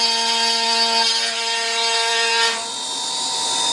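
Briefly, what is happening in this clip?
CNC router spindle running steadily as its bit carves a wooden column turning on a rotary axis, a whining machine tone that changes abruptly several times.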